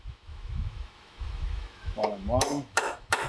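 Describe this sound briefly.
Hammer striking a steel pin punch against a Nissan GQ Patrol front differential.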